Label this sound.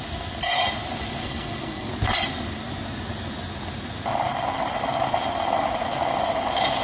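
food dropped in pot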